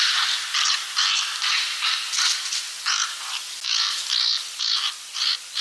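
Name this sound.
osprey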